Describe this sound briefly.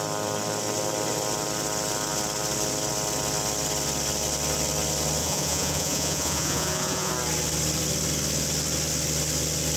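Light-aircraft piston engine idling with the propeller turning: a steady hum over a constant hiss, slowly growing louder.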